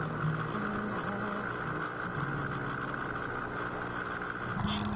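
Engine of an open vehicle running steadily on the move, its pitch shifting a little; the sound changes abruptly near the end.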